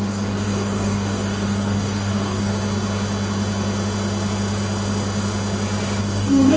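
Steady electrical mains hum. Near the end a voice starts a long drawn-out vocal sound that rises in pitch and then holds.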